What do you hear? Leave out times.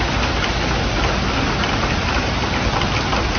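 Steady summer rain, an even hiss with scattered close raindrop ticks.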